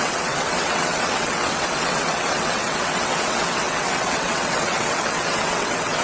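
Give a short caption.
Heavy hailstorm with strong wind: a loud, steady roar of hailstones pelting down, without a break.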